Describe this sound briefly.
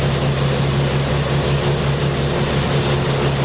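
Watercraft engine running at a constant, unchanging low drone, with a steady hiss of rushing water and wind over it.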